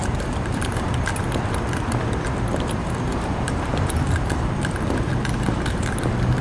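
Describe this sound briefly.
A camera carried by a walking person: a steady rumble of handling and wind noise on the microphone, with many faint, scattered clicks and jingles.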